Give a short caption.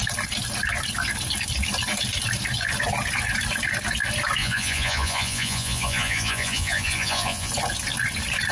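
Flour-battered tofu deep-frying in hot oil in a wok: a steady sizzle with fine crackling as the pieces are scooped out with a wire strainer.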